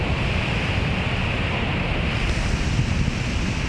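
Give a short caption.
Surf breaking on a rocky shore, with wind buffeting the microphone in a steady low rumble.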